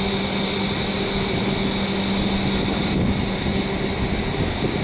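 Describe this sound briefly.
A W7 series Shinkansen standing at a station platform, its air-conditioning and onboard equipment running with a steady hum. Over the hum there is a constant high whine, and a low drone that comes and goes.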